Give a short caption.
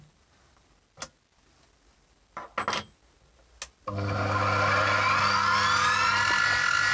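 A few light clicks and knocks of metal parts being handled in a machine vise.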